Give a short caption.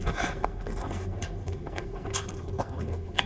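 Close-up eating sounds of a man eating mutton curry with his hand: wet chewing, biting and mouth clicks and smacks at irregular intervals, over a steady hum.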